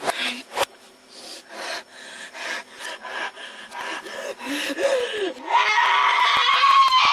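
Audio played in reverse: a boy hammering on a computer keyboard, a rapid clatter of key strikes, then about three-quarters of the way through a loud, sustained high yell.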